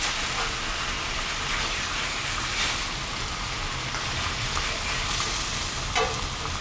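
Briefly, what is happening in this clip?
Thin-cut pork chops sizzling on a Blackstone flat-top griddle: a steady frying hiss. A few light clicks of a metal utensil against the griddle come through as a chop is cut open to check that it is cooked through.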